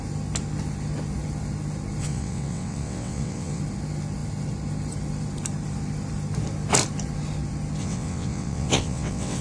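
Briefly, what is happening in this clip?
Steady low electrical hum with a handful of sharp, light clicks and taps from a soldering iron and small parts being handled on a workbench.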